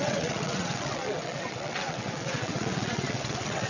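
A motorcycle engine running with a low, even pulse, with people talking around it.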